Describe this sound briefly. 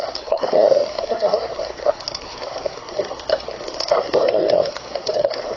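Muffled underwater water noise picked up by a camera below the surface.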